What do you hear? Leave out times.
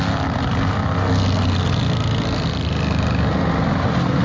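Diesel land-clearing machinery running steadily at high throttle. Rising whines recur through it, along with stretches of grinding, shredding noise that come and go.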